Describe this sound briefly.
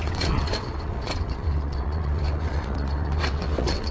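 Clanks and rattles of a wire fence being climbed.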